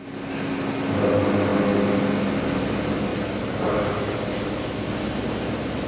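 Walter BLAXX indexable shoulder milling cutter cutting steel: a loud, steady machining noise with humming tooth-pass tones, starting suddenly just after the start.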